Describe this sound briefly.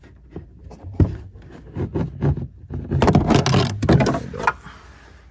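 Plastic interior trim being pried with a trim removal tool.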